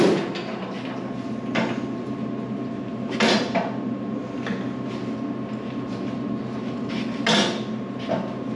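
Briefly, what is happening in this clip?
Irregular sharp knocks and clanks of hand work on pipes and fittings.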